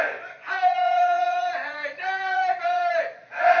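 Marine recruits shouting in unison. About a second in, a single voice breaks in with a long, drawn-out call in three held notes, and the massed shouting returns near the end.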